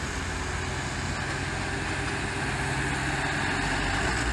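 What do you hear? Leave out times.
Farm tractors towing grain trailers passing close by on a paved road.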